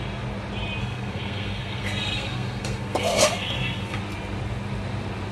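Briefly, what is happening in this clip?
A metal spoon clinking against a nonstick frying pan a few times while khirsha filling is spooned onto a crepe, over a steady low hum.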